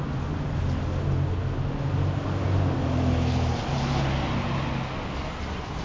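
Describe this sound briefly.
Street traffic on a wet road: cars passing with tyre hiss that swells and fades.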